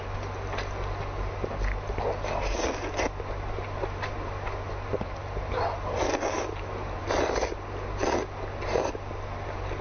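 Noisy slurping of glass noodles sucked into the mouth, with chewing between slurps. There are several short slurps, most of them bunched in the second half, over a low steady hum.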